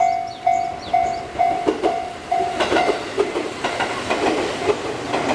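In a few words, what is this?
train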